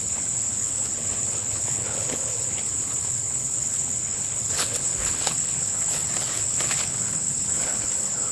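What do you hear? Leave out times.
Steady high-pitched chorus of insects ringing through the summer woods. Faint distant calls come a few times beneath it, the unidentified hollering the man keeps hearing.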